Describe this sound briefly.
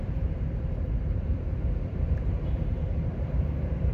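Steady low rumble of engine and tyre road noise heard from inside a moving car driving in traffic.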